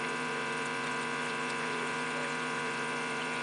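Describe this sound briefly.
Chicken in a wok of masala gravy simmering, under a steady hum of several fixed pitches that does not change.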